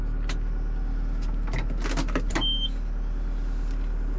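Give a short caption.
John Deere 5075M tractor's four-cylinder diesel engine starting up and settling into a steady idle, heard from inside the cab; it starts easily after sitting unused for two or three weeks. Two short high beeps and a few clicks sound over the engine.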